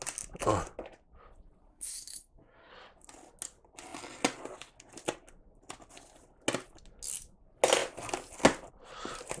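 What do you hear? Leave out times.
Clear plastic packing tape on a cardboard box being slit with a small blade and pulled apart, with irregular crackles and rustles of tape, paper and cardboard.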